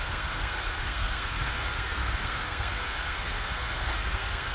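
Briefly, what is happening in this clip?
Computer cooling fan running hard as a steady whooshing hiss with a low rumble, the machine under heavy load while rendering.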